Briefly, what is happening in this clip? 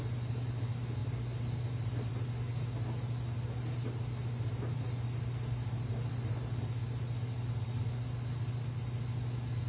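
A steady low hum with a faint hiss, unchanging throughout; no distinct sounds stand out.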